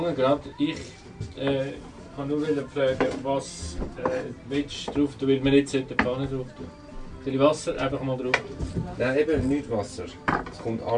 der hüttenwart und die anderen, im goli am grabserberg